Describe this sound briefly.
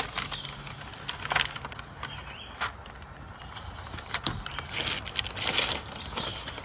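Paper backing crackling and rustling as it is peeled up and rolled off a perforated vinyl window film, with scattered light clicks and knocks from handling.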